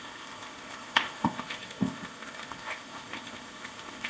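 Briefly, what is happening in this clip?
A spoon stirring soft, wet khichuri in an electric cooker pot over a steady simmer.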